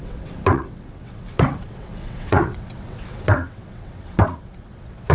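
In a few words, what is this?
finger tapping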